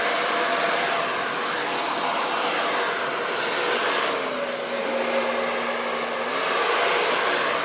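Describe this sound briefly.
Hair dryer blowing acrylic paint across a canvas, started on its low setting and running steadily.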